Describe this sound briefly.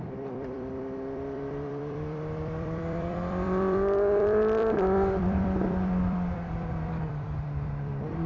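BMW S 1000 XR inline-four running through a Cobra slip-on exhaust with the dB killer removed.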